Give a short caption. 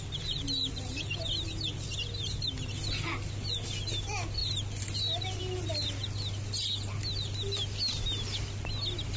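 Baby chicks peeping.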